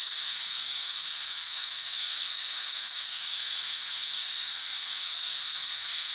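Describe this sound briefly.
Steady, high-pitched white-noise hiss that never changes, played as a monotonous sleep sound to soothe a baby.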